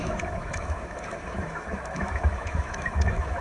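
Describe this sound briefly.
Underwater sound through a GoPro's waterproof housing.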